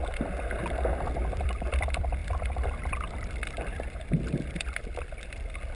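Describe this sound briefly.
Water heard underwater through a submerged camera.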